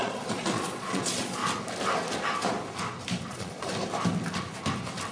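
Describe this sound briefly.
A pony's hoofbeats as it trots around an indoor arena, a run of irregular knocks.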